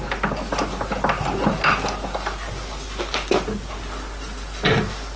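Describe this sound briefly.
Scattered metallic clinks, knocks and rattles of hand work at a bench vice: a copper plate, its metal former and an MDF backing plate are set in the vice jaws and clamped with a screw clamp.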